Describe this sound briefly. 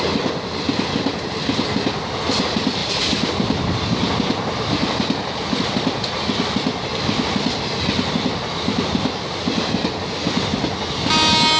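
Express train coaches rushing past at speed, with a fast, steady clickety-clack of wheels over rail joints.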